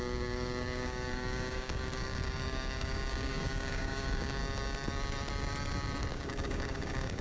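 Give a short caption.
Yamaha F1ZR's single-cylinder two-stroke engine pulling the motorcycle along at a steady speed.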